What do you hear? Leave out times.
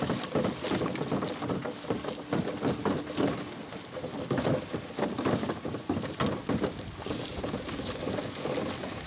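Little Tikes plastic ride-on fire truck being towed over a grassy lawn: its hard plastic wheels rolling and the body rattling, with many irregular knocks and clatters as it bumps over the uneven ground.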